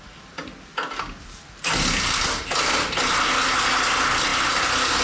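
Cordless impact wrench on its highest power setting hammering at a rusted-on fastener in a rear wheel hub. A couple of clicks come first, then the tool starts about two seconds in, eases briefly, and runs on steadily and loudly.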